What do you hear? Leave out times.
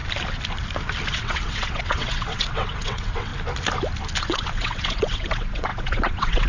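Footsteps squelching and splashing through wet mud and puddles, many irregular wet clicks and slaps, over a steady low rumble.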